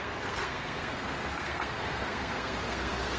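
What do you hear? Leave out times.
Scattered light knocks and taps as a large flat desktop is slid out of a car trunk, stood on end and carried off, over a steady rushing background noise.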